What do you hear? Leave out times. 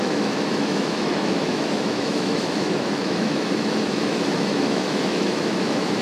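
Steady rushing roar of airfield background noise with a faint engine hum under it, unchanging throughout.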